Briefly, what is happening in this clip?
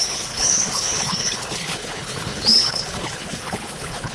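Steady rushing of a waterfall.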